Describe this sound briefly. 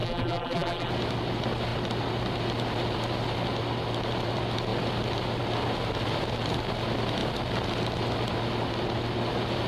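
Honda Gold Wing motorcycle cruising at steady highway speed: constant wind rush over the windscreen with a steady low engine and road hum underneath.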